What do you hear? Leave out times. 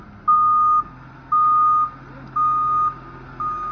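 Rear-loader garbage truck's engine running steadily.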